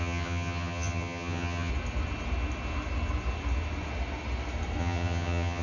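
Syil X7 CNC mill running with its table being jogged: a steady machine whir and hiss with a low rumble and faint constant high whine.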